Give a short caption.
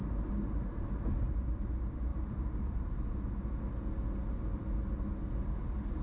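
Car driving on city streets: a steady low rumble of road and engine noise.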